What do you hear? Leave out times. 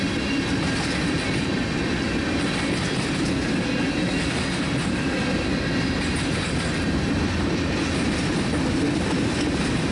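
Freight train cars (tank cars and covered hoppers) rolling steadily past over the crossing, their steel wheels running on the rails at a constant loud level.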